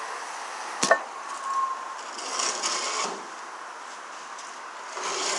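A single sharp knock with a short ringing tone about a second in, from metal work at a car wheel on an alignment rack. Two spells of rubbing and handling noise follow, the second near the end.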